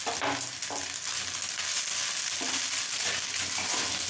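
Pasta sizzling in hot oil in a metal kadai while a metal spatula stirs it, with repeated scrapes of the spatula against the pan.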